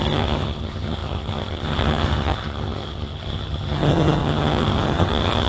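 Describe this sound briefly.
Wind buffeting an action camera's microphone in uneven gusts of low rumble, over the faint hiss of skis sliding on packed snow.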